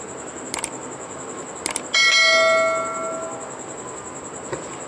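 A metal spoon knocks against a metal cooking pot: a few light clicks, then one ringing clang about two seconds in that fades over about a second and a half.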